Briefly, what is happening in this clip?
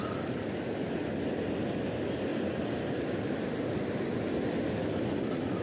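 Steady rush of surf breaking on a sandy beach, with wind on the microphone.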